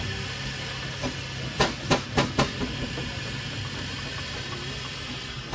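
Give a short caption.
1899 steam traction engine hissing steam steadily over a low steady hum.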